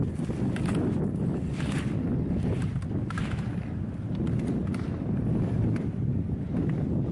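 Wind on the microphone, over the swish of slalom skis carving turns on hard snow about once or twice a second, with scattered sharp clacks of slalom gates being struck.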